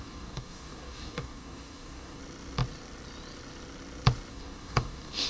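Computer mouse clicking six times at uneven gaps of about a second over a faint steady hum, with a brief hiss shortly before the end.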